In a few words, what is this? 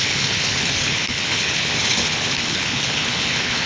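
ambience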